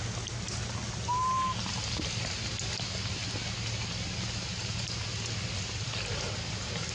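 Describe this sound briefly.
Forest ambience after rain: a steady hiss with a low hum under it and scattered drip-like ticks.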